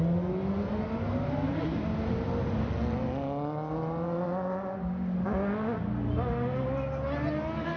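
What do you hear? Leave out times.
Sportbike inline-four engines accelerating hard.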